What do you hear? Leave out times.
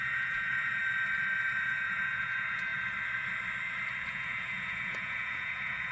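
Model freight train rolling along the layout track: a steady whir from the locomotive's motor and the wheels on the rails.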